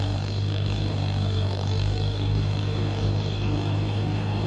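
1942 Farmall H tractor's four-cylinder gasoline engine idling steadily, heard from just behind the exhaust stack.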